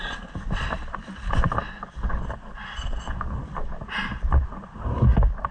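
Footsteps through grass and low brush: boots swishing and rustling through undergrowth at a steady walking pace, about one step every three-quarters of a second, with two heavier thumping steps near the end.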